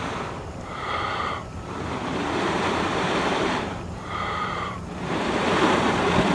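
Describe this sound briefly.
A person blowing into a tinder bundle to bring a bow-drill coal to flame: a run of long breathy blows.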